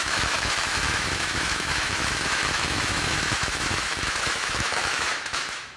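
A string of firecrackers going off in a rapid, unbroken crackle of bangs that starts suddenly and stops nearly six seconds later.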